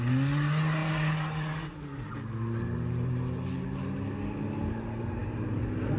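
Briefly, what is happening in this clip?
A tuned Seat Ibiza's 1.9 TDI four-cylinder turbodiesel launching hard in a drag race and accelerating flat out.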